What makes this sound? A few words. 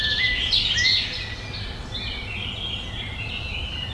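songbird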